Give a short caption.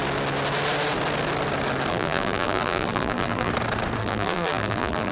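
Yamaha MT-09's three-cylinder engine on track, its note falling as the throttle is closed and climbing again under acceleration, with the pitch dropping at gear changes. This falling and climbing happens several times. Wind rush on the bike-mounted microphone runs underneath.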